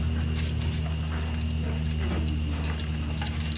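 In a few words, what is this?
ratchet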